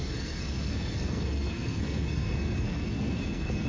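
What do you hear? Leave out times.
Freight cars of a manifest train rolling past close by: a steady rumble of steel wheels on rail.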